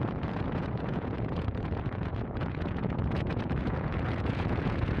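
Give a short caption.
Steady wind rushing over the microphone aboard a moving sightseeing boat, with the boat's engine and the rush of water underneath.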